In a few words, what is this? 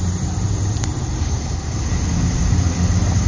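cricket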